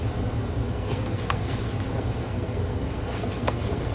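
Pages of a paper photobook turned by hand: soft, brief paper rustles and flicks, a few about a second in and a cluster near the end. A steady low hum runs underneath.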